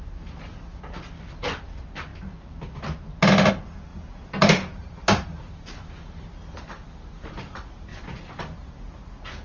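Wooden knocks from a test-assembled cupboard frame being worked by hand to close up its joints: a loud short cluster about three and a half seconds in, then two single knocks just under a second apart, with lighter clicks and bumps around them.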